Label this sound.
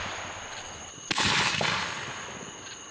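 fireworks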